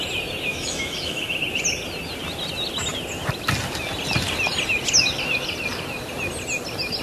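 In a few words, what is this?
songbird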